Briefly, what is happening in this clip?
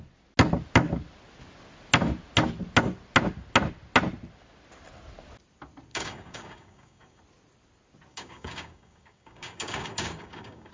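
Hammer blows on a wooden board laid over timber battens, nailing it down.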